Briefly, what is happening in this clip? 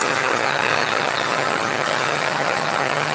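Creek water rushing steadily.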